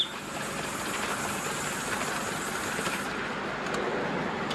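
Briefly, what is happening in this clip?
Two short, high whistle toots in quick succession.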